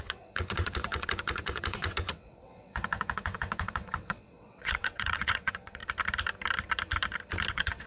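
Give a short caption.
Typing on a Shurikey Gear Hanzo 002 65% keyboard with Varmilo Sakura linear switches and doubleshot ABS keycaps: fast runs of keystrokes broken by short pauses.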